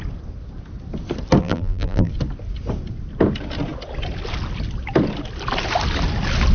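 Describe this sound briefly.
Water sloshing and splashing around a kayak, with wind buffeting the microphone.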